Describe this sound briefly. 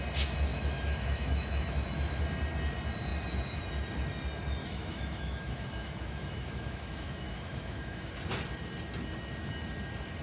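Diesel freight train passing close by: the trailing EMD SD75I and GE ET44AC locomotives rumble past with a steady high whine.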